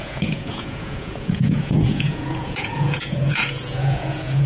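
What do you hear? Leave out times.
A fluted glass bowl being handled as peeled bananas are put into it: scattered light taps and clinks against the glass.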